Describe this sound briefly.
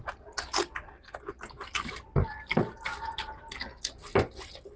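Wet squelching and smacking of hands kneading rice into fish curry, mixed with chewing and lip smacks. The sounds are short and irregular, with a few longer hissy bursts.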